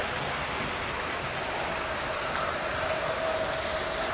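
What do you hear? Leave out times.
Water rushing steadily through a mill channel and splashing off wooden water wheels, a continuous noise.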